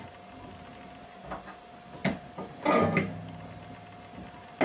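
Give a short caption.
Metal shelf brackets and a spirit level handled against a wall: scattered knocks and clacks.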